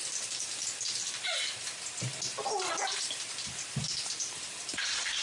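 Perkedel (potato fritters) frying in oil in a pan, a faint steady sizzle that gets louder about four and a half seconds in. A few brief faint vocal sounds and light knocks come in the middle.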